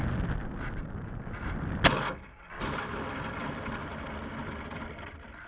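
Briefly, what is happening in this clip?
Onboard sound of a GWS Slow Stick electric RC plane.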